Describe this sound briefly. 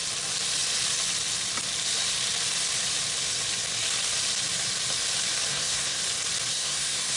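Chunks of meat searing in hot fat in a pan, with a steady sizzle: the meat is being browned to seal in its juices before it is stewed.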